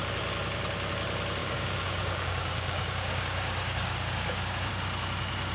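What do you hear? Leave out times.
Al-Ghazi tractor's diesel engine running steadily as the tractor pushes soil with a front-mounted blade.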